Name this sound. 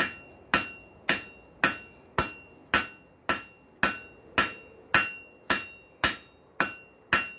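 hammer and anvil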